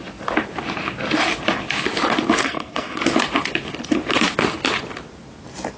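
Crinkly paper being handled and sorted by hand: a close run of crisp crackles and rustles that dies down about four and a half seconds in.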